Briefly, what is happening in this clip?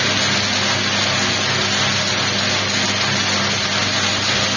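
Electric braiding machine running steadily as its bobbin carriers circle and braid silk cord: a continuous mechanical whir with a low hum underneath.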